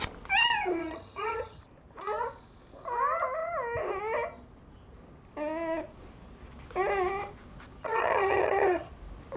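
Newborn Doberman puppies squealing and whimpering as they nurse: a string of about ten short, high cries, most falling in pitch, with two longer wavering ones about two and a half seconds in and near the end.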